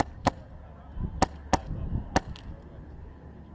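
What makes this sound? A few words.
airsoft gun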